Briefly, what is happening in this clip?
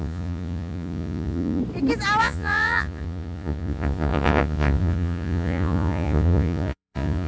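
A jeep's engine runs steadily while riding over beach sand.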